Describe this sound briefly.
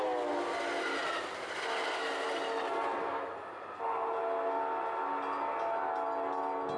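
A train's air horn blows a series of chord blasts in the distance. The first is faint; the rest are louder and mostly long, with one short blast, and one long blast sags in pitch as it ends. A steady rumble and hiss runs underneath.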